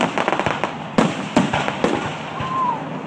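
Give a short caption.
Aerial fireworks shells bursting in quick succession: dense runs of sharp bangs and crackles, broken by a few short lulls.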